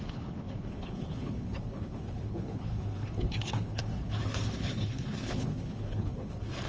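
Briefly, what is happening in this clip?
Close-miked chewing and wet mouth sounds of a person eating a burger with her mouth closed.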